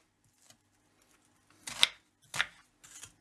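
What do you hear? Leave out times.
Kitchen knife cutting an onion on a wooden cutting board: a handful of separate, crisp cuts at an uneven pace.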